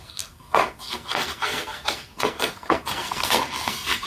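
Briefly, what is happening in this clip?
Small packaging being handled and opened.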